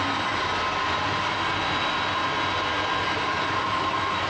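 Handheld heat gun running steadily, its fan blowing hot air with a constant whine, aimed at the colour cup of a gravity-feed spray gun.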